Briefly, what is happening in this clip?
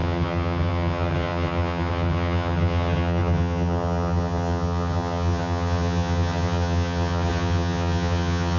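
Steady noise of a moving passenger ferry heard from its stern: a low rumble of engine and propeller under the rushing wash of the churning wake.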